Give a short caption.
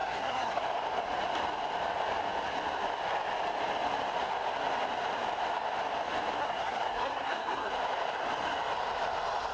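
EP07 electric locomotive and its train of passenger coaches passing at speed.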